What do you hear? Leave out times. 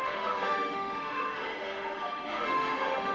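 A light ring of twelve church bells, tenor about 9 cwt, change ringing maximus: rapid, evenly spaced strikes that run down in pitch from the highest bell to the heaviest, row after row.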